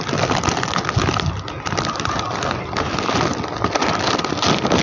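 Clear plastic bag crinkling and rustling right against the microphone: a dense, continuous run of crackles.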